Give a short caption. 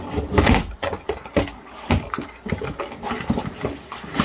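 Cardboard shipping box being handled: its plastic strapping band pulled off and the box shifted and lifted, giving a run of clicks, scrapes and knocks.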